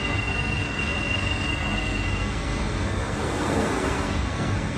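London Underground 1992-stock Central Line train standing at the platform, its steady running hum under a high door-closing warning tone held for about two seconds, followed by the doors sliding shut about three and a half seconds in.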